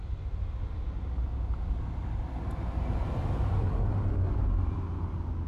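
A motor vehicle passing by, its noise swelling to a peak about two-thirds of the way through and then fading, over a steady low rumble.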